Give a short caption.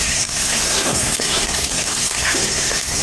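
Steady high-pitched hiss with scattered small clicks and crackles throughout.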